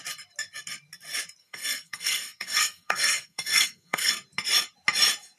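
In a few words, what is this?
knife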